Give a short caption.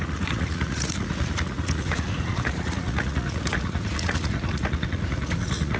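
Two Komodo dragons tearing at a goat carcass in dry brush: scattered sharp crackles and snaps over a steady low rumble.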